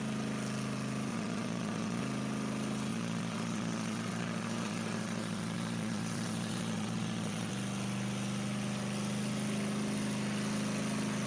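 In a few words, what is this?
truck engine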